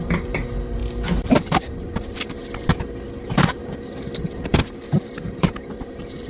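Sharp, irregular metallic clicks and clinks of pliers working inside the aluminium housing of a 6L80 transmission thermostat valve while it is being disassembled, about eight in all.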